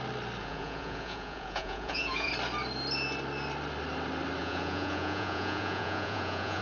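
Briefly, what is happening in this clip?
New Holland TM155 tractor's diesel engine working steadily under load while pulling a reversible plough.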